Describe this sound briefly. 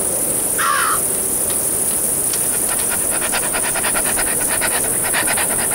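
Bush ambience of insects.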